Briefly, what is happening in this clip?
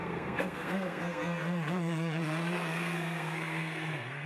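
Peugeot 908 HDi FAP's V12 turbodiesel running, its engine note rising and falling in pitch several times as the car revs and pulls away.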